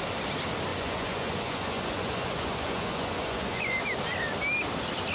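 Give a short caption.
Small creek waterfall rushing steadily over rocks.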